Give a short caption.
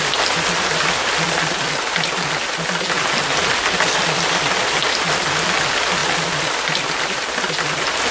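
Steady rain, an even hiss with scattered light ticks of single drops.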